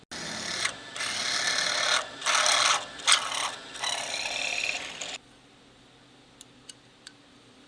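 A drill bit in a machine cutting through a metal tube held in a vise, with a loud, noisy cutting sound that dips and surges a few times. It starts about half a second in and stops suddenly near five and a half seconds in, followed by a few light clicks.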